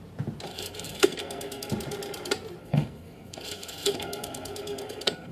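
Western Electric 202 rotary dial being dialed: two digits, each a run of rapid, even clicks at about ten a second as the finger wheel spins back, with a single louder click between them as the second digit is pulled off.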